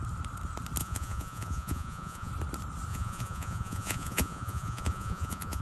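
Small wood campfire crackling, with irregular sharp pops and snaps, around a green bamboo cooking tube in the flames. A steady thin high tone runs underneath.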